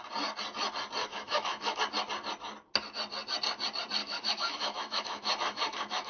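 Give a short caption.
Hand file rasping across the steel edge of a pick mattock blade, filing down nicks and high spots.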